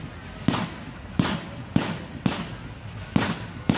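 Low-noise display fireworks firing in rapid sequence: a steady run of sharp shots, about two a second.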